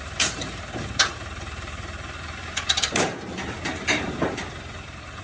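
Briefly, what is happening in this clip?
Tractor engine running steadily while its front loader lifts a disc mower, with repeated sharp metal clanks and knocks from the swinging mower, some in quick clusters.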